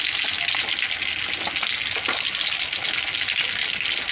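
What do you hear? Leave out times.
Milkfish pieces frying in oil in a steel wok, sizzling with a dense, constant crackle and scattered louder pops of spattering oil. The fish is close to done but still giving off moisture, so the oil keeps popping.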